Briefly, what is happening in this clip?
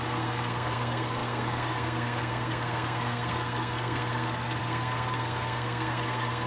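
A small benchtop milling machine running steadily as it mills an aluminium block. Its motor and spindle give a steady low hum with a few higher whining tones.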